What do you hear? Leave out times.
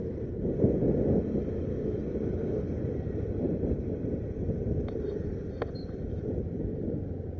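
Motorcycle engine running while riding slowly, its pitch rising and falling with the throttle.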